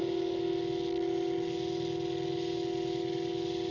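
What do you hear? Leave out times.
Motor of a lapidary flat lap running with a steady, loud, high hum while the opal is worked on its spinning disc.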